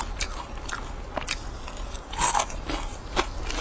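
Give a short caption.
Close-miked crunching and chewing of crispy fried grasshoppers: a dense run of sharp, crackling bites and chews that goes on without a break.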